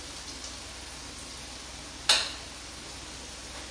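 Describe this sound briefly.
Cooking utensil clattering and knocking against a frying pan of onions and garlic on a gas stove.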